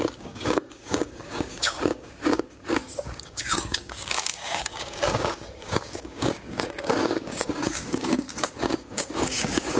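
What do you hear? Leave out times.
A person biting and chewing mouthfuls of soft, flaky crushed ice close to the microphone: a dense, continuous run of crisp crunches.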